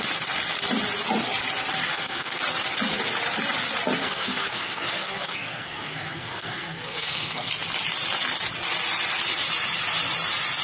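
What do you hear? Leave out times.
Sliced shallots and red chilies sizzling in hot oil in a frying pan, stirred with a wooden spatula that knocks and scrapes against the pan now and then.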